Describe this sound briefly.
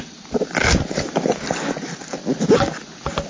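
Irregular small clicks, knocks and splashes of a smallmouth bass being reeled in and landed with a plastic lip-grip tool.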